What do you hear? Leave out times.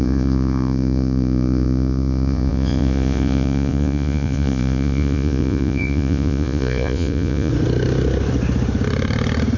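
ATV engine running while riding a dirt trail, its pitch rising and falling with the throttle. A rushing noise comes and goes over it.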